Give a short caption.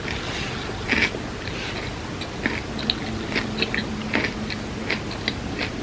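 Close-miked chewing of a mouthful of soft, gooey Nutella cookie pizza, faint, with small wet mouth clicks and smacks scattered throughout.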